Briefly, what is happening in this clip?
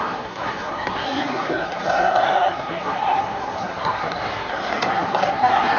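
Voices of spectators and players at an outdoor rugby match: overlapping talk and calls.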